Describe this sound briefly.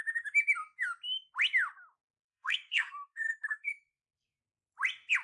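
White-rumped shama (murai batu) singing: a run of short, varied whistled phrases with quick up-and-down sweeps, separated by brief pauses.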